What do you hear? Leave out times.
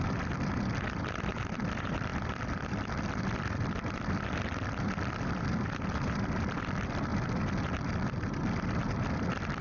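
Steady wind rush over a Sony HDR-AS100V action camera's microphone as a mountain bike descends a dirt road at about 25 to 40 km/h, mixed with the low rumble of the tyres rolling on the dirt.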